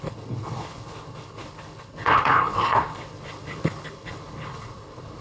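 Metal spoon scraping and clicking against a ceramic plate while stirring a gritty paste of ground baked eggshell and apple cider vinegar. There are a few louder knocks about two and a half seconds in.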